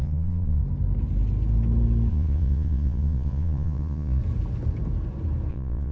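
Car engine and road noise heard from inside the cabin while driving: a steady low rumble, with the engine note rising a little about two seconds in and then easing off.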